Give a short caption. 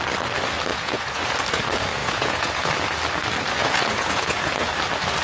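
Steady rain falling, a constant hiss with sharp ticks of individual drops scattered throughout.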